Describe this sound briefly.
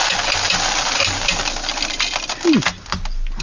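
Planter seed rushing out of a seed meter into a metal bucket.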